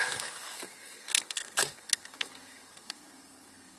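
Handling noise: a few light clicks and taps as a hand moves on a boat fish finder unit and its mount, with a faint low hum underneath in the second half.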